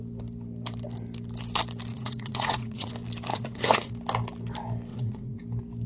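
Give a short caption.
Foil wrapper of a Bowman Chrome baseball card pack being torn open and crinkled by hand.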